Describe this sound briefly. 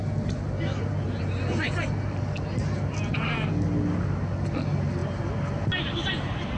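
Football training ambience: a steady low rumble with scattered sharp thuds of a ball being kicked, and players' faint calls.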